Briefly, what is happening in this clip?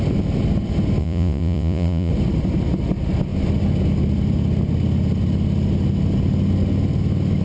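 Motorcycle engine running steadily at cruising speed, heard from on board the bike, with wind and road noise.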